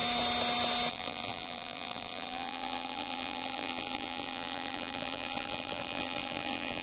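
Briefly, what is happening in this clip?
Drill with a paddle mixer stirring metallic epoxy in a plastic mixing container.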